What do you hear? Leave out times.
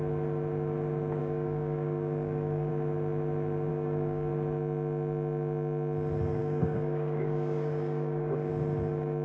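Steady electrical mains hum in the hall's sound system while the lapel microphone is not working.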